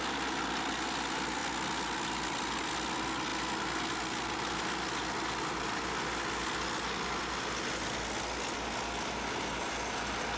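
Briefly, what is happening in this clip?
Tractor engine running steadily.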